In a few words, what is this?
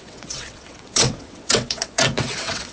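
slime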